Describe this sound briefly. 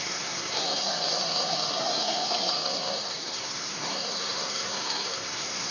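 Proxxon PD 250/e mini lathe running while a tool cuts a metal shaft. A high whine from the cut comes and goes in stretches.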